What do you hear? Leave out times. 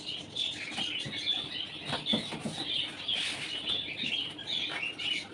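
Many small birds chirping and chattering without pause, over the rustle and scattered knocks of a cardboard box being opened and a paper packing sheet lifted out. A steady low hum runs underneath.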